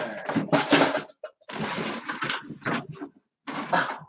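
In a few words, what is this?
handling noise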